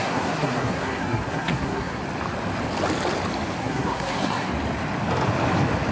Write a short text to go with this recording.
Recorded with a stereo pair of DPA 4060s and a Sound Devices MixPre-3